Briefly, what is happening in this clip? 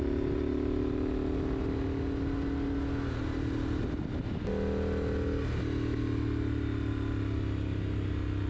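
Triumph Street Scrambler's 900cc parallel-twin engine pulling the bike along a winding road. The engine note climbs and falls with the throttle.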